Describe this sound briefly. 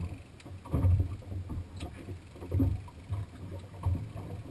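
Choppy water slapping against a small boat's hull.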